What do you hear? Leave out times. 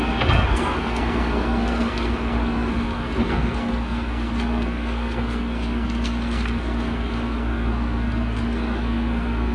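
Senboku Rapid Railway 7000 series electric train heard from inside as it pulls out of the station and accelerates: a steady low hum.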